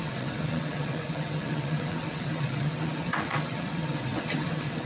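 Steady low drone of a wok of vegetables cooking on a gas stove, with two sharp clicks close together about three seconds in and a fainter one about a second later.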